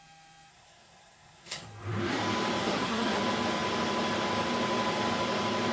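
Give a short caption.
A few light clicks.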